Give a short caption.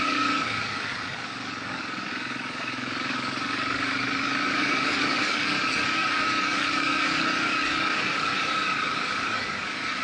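Yamaha TW200's single-cylinder four-stroke engine running at low trail speed, its revs rising and easing in stretches over a steady hiss.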